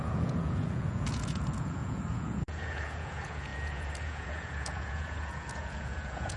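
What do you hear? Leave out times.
A steady low rumble, with small scattered clicks of pearls knocking against each other and the shell as they are picked out and gathered in a hand.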